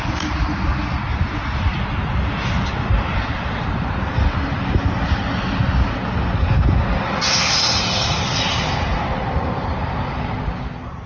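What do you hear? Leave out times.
Two golf shots.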